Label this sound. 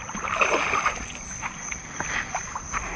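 fish splash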